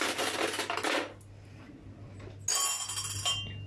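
Metal teaspoons clattering for about a second, then a teaspoon set into a glass tea mug, giving bright ringing clinks.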